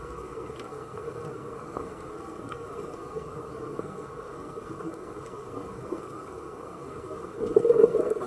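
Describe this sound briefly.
Underwater sound through a camera's housing: a steady low hum.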